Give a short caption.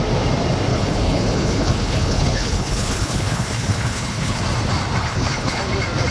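Steady wind rumbling on the microphone, with distant voices of players shouting on the pitch.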